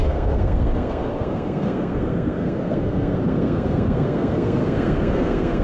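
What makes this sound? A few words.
wind and surf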